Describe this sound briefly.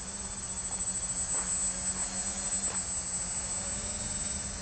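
Small quadcopter's electric motors and propellers buzzing steadily.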